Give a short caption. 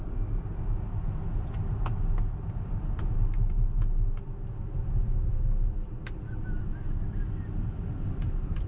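Road and tyre rumble heard inside the cabin of a Tesla Model X 100D driving on city streets. A faint electric-motor whine falls in pitch as the car slows and rises again as it speeds back up.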